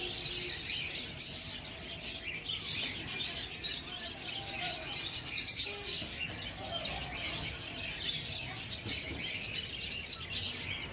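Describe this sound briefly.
A group of Alexandrine parakeet chicks chirping and calling continuously in many short, high notes.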